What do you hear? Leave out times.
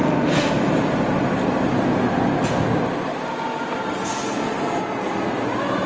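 Fire truck siren from a ladder truck and engine leaving the station on an alarm.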